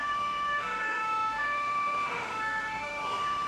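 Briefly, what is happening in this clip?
Two-tone sirens of fire turntable ladder trucks, stepping back and forth between a high and a low note. More than one siren sounds out of step with the others, over city traffic noise.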